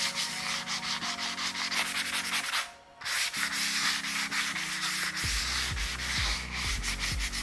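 Abrasive sanding sponge rubbed in quick back-and-forth strokes over a dried coat of matte paint on an oak cabinet door, smoothing the paint and taking off any excess. The strokes pause briefly about three seconds in and stop near the end.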